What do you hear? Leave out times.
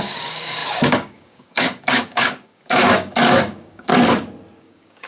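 Cordless drill driving screws into the wooden window support frame.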